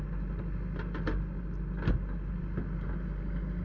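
Diesel engine of a JCB backhoe loader running steadily as it digs, with a few sharp knocks, the clearest about one and two seconds in.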